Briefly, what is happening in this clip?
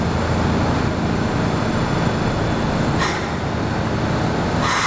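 SEPTA Broad Street Line subway train pulling out of the station.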